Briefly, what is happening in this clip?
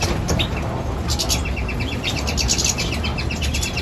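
Caged finches twittering: a busy run of high chirps over a fast, steady trill that carries on through most of the stretch.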